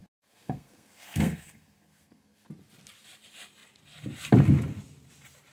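Wooden cabin door and screen door being handled: a few separate knocks and clunks, the loudest cluster about four and a half seconds in.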